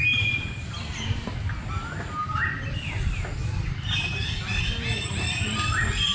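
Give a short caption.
Several small birds chirping.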